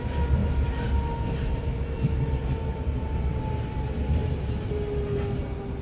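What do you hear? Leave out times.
An 81-740/741 Rusich metro train, heard from inside the car: a steady low rumble of wheels on rail with occasional clicks over rail joints.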